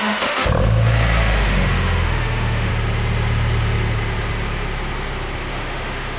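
Subaru Legacy BR9's naturally aspirated 2.5-litre flat-four starting through a Tommykaira dual-exit aftermarket exhaust (equal-length centre pipe and rear muffler section). The starter cranks briefly, the engine catches under half a second in and flares, then settles into a fast idle that gradually quietens.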